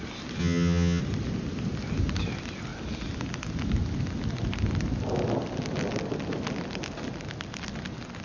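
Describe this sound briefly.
Steady rain falling.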